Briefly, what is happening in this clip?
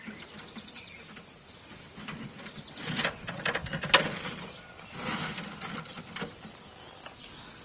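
Hands slide plastic food-dehydrator trays and rustle through dried cherries on a mesh tray.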